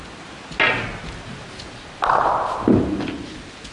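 A snooker shot: the cue tip strikes the cue ball about a second in, then comes a sharper click with a short ring as ball strikes ball, and a duller knock follows just after it.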